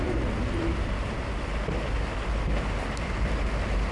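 Steady noisy rush of a small electric street sweeper still sweeping, its rotating side brushes working on the asphalt as it reverses slowly, with a fluctuating low rumble of wind on the microphone.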